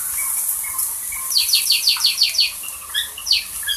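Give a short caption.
Fried potatoes and onions sizzling faintly in a hot wok while a spatula stirs them.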